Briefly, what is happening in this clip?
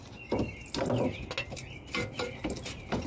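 Steel pry bar levering a minivan's lower control arm down against the steering knuckle to force out the worn lower ball joint.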